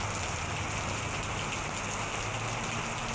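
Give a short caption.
Heavy rain pouring down, a steady dense hiss of a downpour hitting the ground and nearby surfaces.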